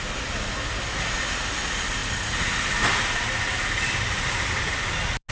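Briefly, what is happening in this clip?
Steady low rumble with a hiss over it, typical of vehicle and traffic noise.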